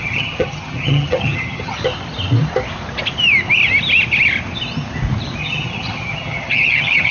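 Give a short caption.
Eastern bluebird singing.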